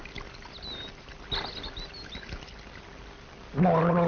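Water pouring and splashing steadily, with a few faint high squeaks over it.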